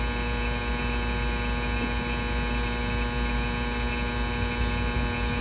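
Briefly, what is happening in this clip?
Steady electrical hum, a stack of steady tones, from a 400 W probe-start metal halide lamp and its M59 magnetic ballast while the lamp warms up toward full brightness.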